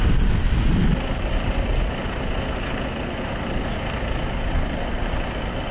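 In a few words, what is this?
truck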